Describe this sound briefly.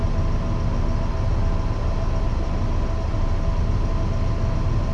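Idling car engine: a steady low rumble with a faint steady hum on top, the car standing still.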